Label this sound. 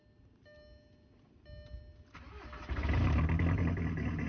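diesel engine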